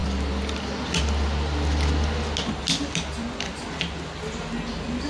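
Scattered sharp plastic clicks of a 3x3 puzzle cube's pieces being turned and fitted by hand, with a quick group of three a little before the middle, over a faint low hum.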